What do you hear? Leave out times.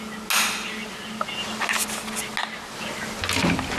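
Scattered knocks and clicks from someone moving through an empty house with a handheld camera, over a steady low hum.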